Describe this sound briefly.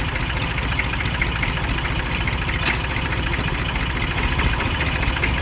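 Diesel tractor engine idling steadily, with an even ticking rhythm.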